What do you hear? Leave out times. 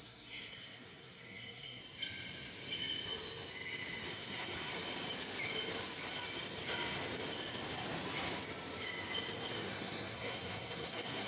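New York City Subway train running through an elevated IRT White Plains Road Line station, its steel wheels squealing on the rails in long, steady high-pitched tones over a loud rumble.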